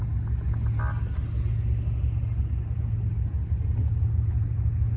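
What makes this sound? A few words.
diesel locomotive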